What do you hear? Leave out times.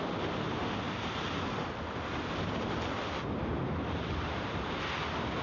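Heavy swell at high tide breaking against a stone seawall, a continuous wash of surf rising and falling in repeated surges, with wind buffeting the microphone.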